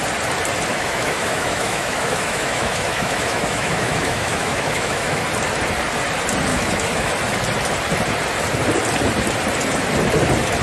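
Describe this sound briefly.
Steady rain.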